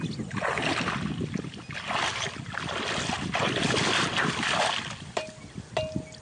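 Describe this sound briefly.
Shallow river water splashing and sloshing as someone wades and works wooden stakes and a net in it, with scattered small knocks and clicks.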